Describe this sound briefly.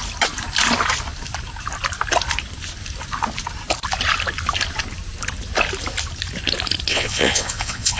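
Boots squelching in wet tidal mud and a metal crab hook probing a crab hole, with scattered short clicks and knocks.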